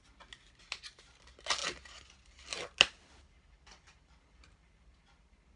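Plastic packaging of a Scentsy wax bar being handled and peeled: crinkling and tearing in a few short bursts, with one sharp snap about two and a half seconds in, then a few faint rustles.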